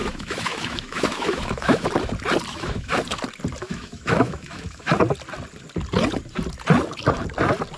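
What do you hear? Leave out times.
Water splashing and sloshing with irregular knocks and rustling as hands work at the rear hatch of a swamped plastic fishing kayak from chest-deep water. A quick uneven patter of short strokes, with no steady rhythm.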